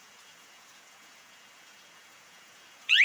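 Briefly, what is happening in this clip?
A faint steady hiss.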